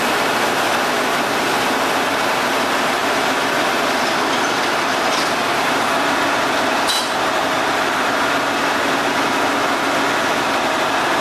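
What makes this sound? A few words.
diesel locomotive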